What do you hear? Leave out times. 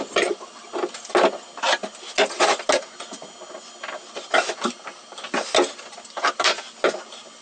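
Plywood block, steel square and pencil handled on a workbench: a string of light knocks and clicks as the pieces are set down and moved.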